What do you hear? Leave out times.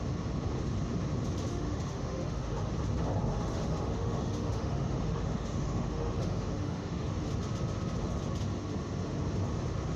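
Train running steadily at speed, heard from on board: a continuous rumble of wheels on the rails, with some track clatter.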